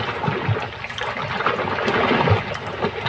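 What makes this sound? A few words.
water splashing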